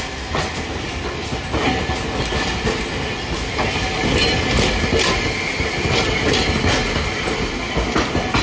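Hiroshima Electric Railway (Hiroden) streetcar no. 711 passing close by, its wheels rumbling and clacking over rail joints and points in a dozen or so irregular knocks, loudest around the middle.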